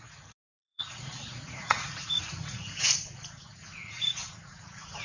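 Short high-pitched animal chirps and squeaks among a few sharp clicks, with a quick rising squeak about one and a half seconds in. The sound cuts out completely for a moment about half a second in.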